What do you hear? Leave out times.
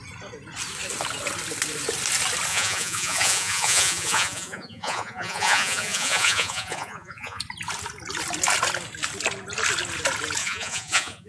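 Hands sloshing and splashing in shallow muddy water inside a wooden-framed fish trap, with water trickling, in irregular bursts separated by brief pauses.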